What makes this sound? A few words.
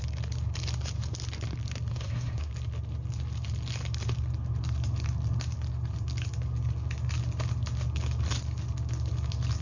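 plastic packaging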